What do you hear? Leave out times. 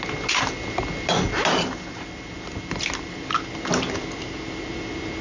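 Two eggs being cracked into a stainless steel mixing bowl.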